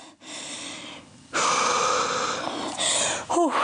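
A woman breathing hard, out of breath after a strenuous workout: a softer breath in, then a long, louder breath out starting about one and a half seconds in, and a short sound of her voice near the end.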